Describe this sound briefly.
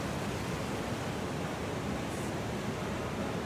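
Ocean surf washing in over rocks and sand: a steady, even rush of noise with a low rumble, as of wind buffeting the phone's microphone.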